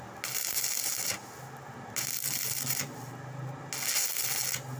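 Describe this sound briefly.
Stick-welding arc crackling and sizzling as a rod is burned along a steel plate.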